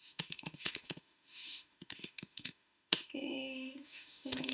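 Typing on a computer keyboard: a quick run of key clicks for about three seconds. After that come short, steady-pitched voice sounds, two of them before the end.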